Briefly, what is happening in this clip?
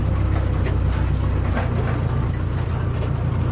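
Tractor engine running steadily under load, driving a Mengele loader wagon's pickup as it gathers cut clover, heard from the cab.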